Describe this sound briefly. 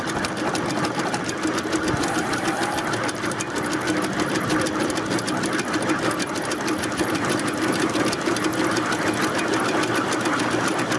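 Coal-fired miniature live-steam Mogul (2-6-0) locomotive running along the track, its running gear and exhaust making a fast, even clatter heard up close on the locomotive.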